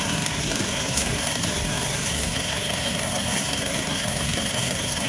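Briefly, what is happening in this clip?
Tracked rice combine harvester's engine idling steadily, an even low drone.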